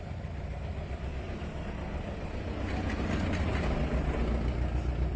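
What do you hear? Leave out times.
Road traffic.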